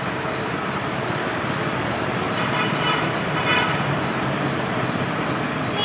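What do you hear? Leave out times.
EMD WDP-4B diesel locomotive running as it approaches at the head of a passenger train, its engine and rolling noise growing steadily louder.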